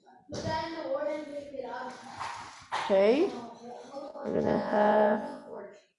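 A person's voice, wordless or indistinct, in a few drawn-out pitched sounds; one drops sharply in pitch about two and a half seconds in, and another is held steady near the end.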